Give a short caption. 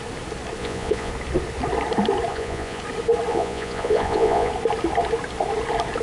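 Underwater sound picked up by a submerged camera over a coral reef: a steady faint hum with muffled water movement and scattered small clicks and crackles.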